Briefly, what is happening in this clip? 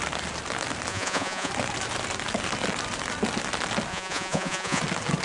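Steady rain pattering on an umbrella close to the microphone, a dense spread of small drop ticks.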